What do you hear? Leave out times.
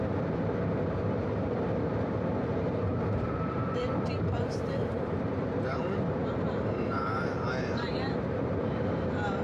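Steady road and engine noise inside the cabin of a moving car, with a voice heard briefly now and then.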